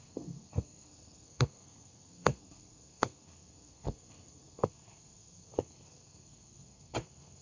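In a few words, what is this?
punch needle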